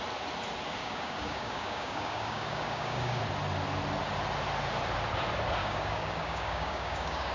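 Steady rushing of flowing water at a creek tailwater below a dam, with a low steady hum coming in about two and a half seconds in and several short, high, falling bird chirps.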